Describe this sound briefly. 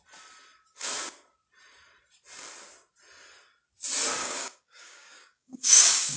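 A man breathing hard and forcefully through a set of barbell back squats.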